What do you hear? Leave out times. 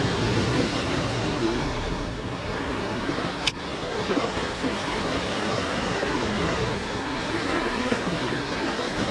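Sea waves washing against a rocky shore, with wind buffeting the microphone.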